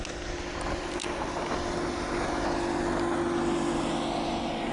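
Outboard motor of a passing bass boat running at speed: a steady drone that grows louder toward the middle and then eases slightly.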